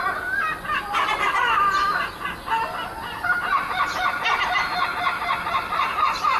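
Gulls calling: a few drawn-out gliding cries, then from about three seconds in a fast run of short, repeated high-pitched calls.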